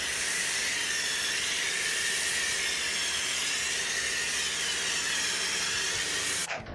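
Pressure washer spraying snow foam through a foam lance onto a car's bodywork: a loud, steady hiss that cuts off abruptly near the end.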